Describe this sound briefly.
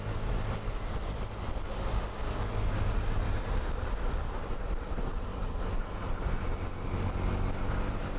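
125cc motorcycle engine running at steady road speed, easing and picking up a little, with wind rushing over the microphone.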